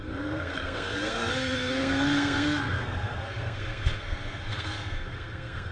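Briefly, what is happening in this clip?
Dirt bike engine running under throttle, with heavy wind buffeting on the bike-mounted microphone.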